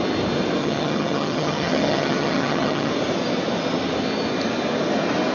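Class 319 electric multiple unit running slowly into a station platform: a steady low rumble from the train under the station roof. A faint high whine comes in near the end.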